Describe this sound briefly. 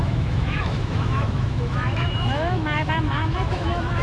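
Busy street-market ambience: people talking in the background and motorbikes running, over a steady low rumble.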